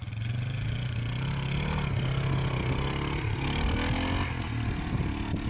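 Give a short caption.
Small single-cylinder engine of an ATC three-wheeler running as it is ridden off across rough ground.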